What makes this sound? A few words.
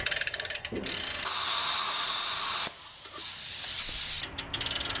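plasma cutter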